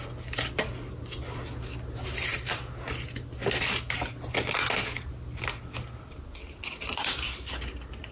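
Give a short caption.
Paper and card stock being handled and worked at a craft table: irregular rustling, taps and sharp clicks.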